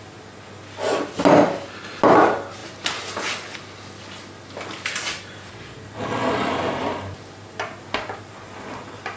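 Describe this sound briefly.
Kitchen handling noises.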